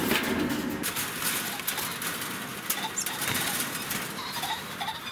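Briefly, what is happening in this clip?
Caged game-farm pheasants scuffling and flapping their wings against wire cages.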